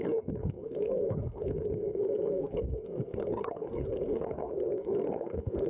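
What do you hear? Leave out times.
Muffled underwater water noise from a camera held beneath the surface by a swimming snorkeler: continual sloshing and low rumbling over a steady hum.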